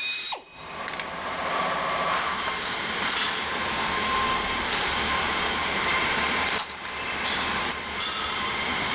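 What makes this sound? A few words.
drill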